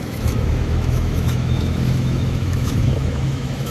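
An engine running steadily with a low drone, with a few faint knocks over it.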